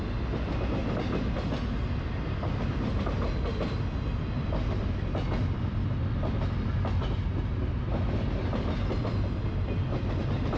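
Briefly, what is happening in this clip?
GO Transit bilevel commuter train rolling alongside the platform: a steady low rumble with a run of clicks and clacks from the wheels over the rail joints.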